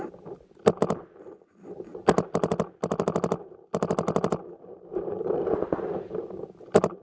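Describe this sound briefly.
Paintball markers firing in rapid strings throughout.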